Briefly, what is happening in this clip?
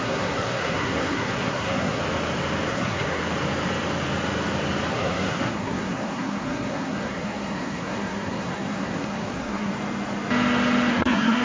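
Steady hum of shipboard machinery and ventilation in an aircraft carrier's hangar bay, with several held tones. It changes abruptly in level and pitch a few times.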